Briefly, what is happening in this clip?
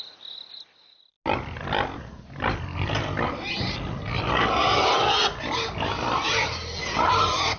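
Crickets chirping in a steady high trill.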